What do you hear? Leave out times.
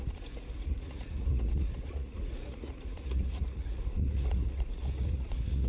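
Wind rumbling on an action camera's microphone as a mountain bike is ridden along a grassy dirt track, with irregular knocks and rattles from the bike going over bumps.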